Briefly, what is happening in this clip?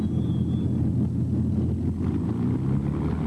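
Hawker Hurricane's Rolls-Royce Merlin V12 piston engine running on the ground with its propeller turning.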